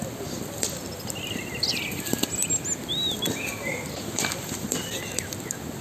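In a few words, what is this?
fire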